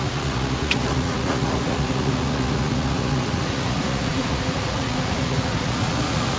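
Steady mechanical hum with a low drone under an even hiss, and a light click about half a second in.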